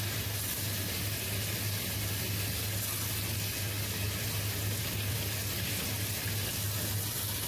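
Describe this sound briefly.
Tap water running steadily into a sink over squid tentacles in a plastic colander as they are rinsed and rubbed by hand.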